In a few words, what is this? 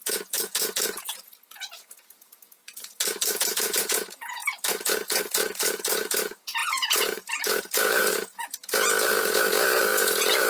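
motorcycle engine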